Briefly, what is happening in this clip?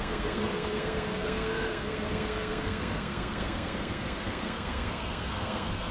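Steady rushing roar of the Ouzoud waterfalls' falling water.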